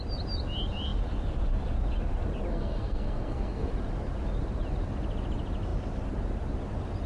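Steady outdoor background noise with a small bird chirping in quick, short notes just after the start and again near the end.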